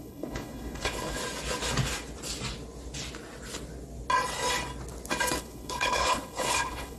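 A slotted spatula scraping and knocking against a frying pan and a plate, with light clinks of the plate, as slices of French toast are lifted out of the pan and set down. Scattered scrapes and knocks, busiest in the second half.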